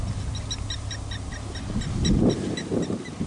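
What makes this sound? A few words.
vehicle engine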